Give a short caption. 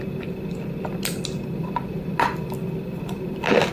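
Crunching and chewing of a white lump of edible mineral earth, Zefirka Vasilpolye. Crisp bites come scattered through.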